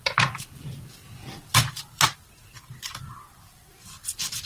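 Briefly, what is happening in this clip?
Knife slicing raw meat into thin pasanda slices on a wooden cutting board: stretches of rasping back-and-forth strokes with sharp knocks of the blade on the board.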